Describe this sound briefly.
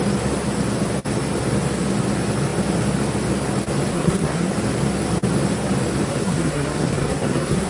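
Electric fans running: a steady whir with a low motor hum underneath.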